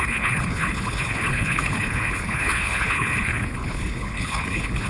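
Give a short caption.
Wind-driven chop splashing and sloshing against a kayak's hull as it is paddled, with wind buffeting the microphone.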